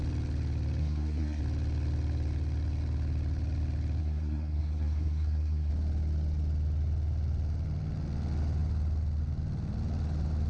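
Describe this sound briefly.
Cessna 140's four-cylinder engine and propeller running steadily at full takeoff power through the takeoff roll and liftoff.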